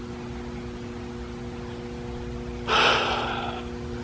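A person's single breathy exhale, like a sigh, about three seconds in, lasting about a second. A steady low rumble and faint hum sit underneath throughout.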